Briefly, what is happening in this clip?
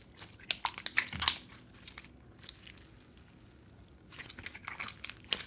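Clear glitter slime squeezed and stretched by hand, making irregular bursts of sticky clicks and pops with quiet gaps between.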